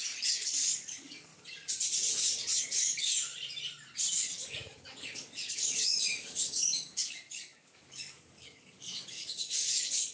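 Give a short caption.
Flock of budgerigars chattering and warbling.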